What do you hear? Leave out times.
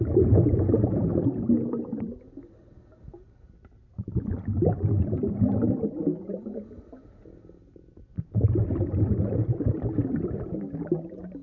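A snorkeller's breathing through the snorkel, heard muffled and rumbling through the underwater camera.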